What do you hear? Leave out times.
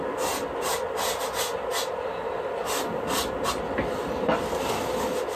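A small bristle paintbrush rubbing and scratching across a canvas in short, repeated strokes, over a low steady hum.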